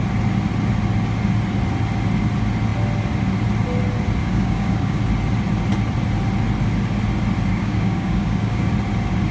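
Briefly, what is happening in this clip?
Steady cabin hum inside a Boeing 777-300ER standing still on the runway with its engines at idle, several steady tones over a low rumble.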